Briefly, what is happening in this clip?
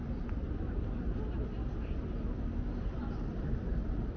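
Busy city street ambience: a steady rumble of traffic with indistinct voices of passers-by.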